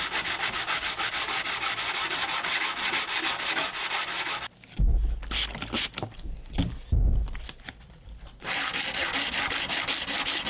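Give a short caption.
Hand sanding a forged steel knife blade with sandpaper on a small block, wetted with cutting fluid: a steady, rapid back-and-forth scraping of grit on steel.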